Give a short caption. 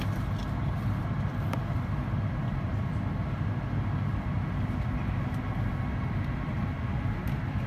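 Steady low rumble inside the cabin of an Airbus A350-941 in descent: the wing-mounted Rolls-Royce Trent XWB engines and the airflow, heard from a window seat over the wing, with faint steady tones above the rumble.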